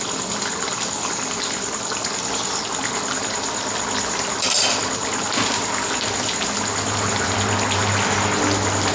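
Chicken curry bubbling at a simmer in a wok, a steady bubbling hiss, with one sharp clack about four and a half seconds in.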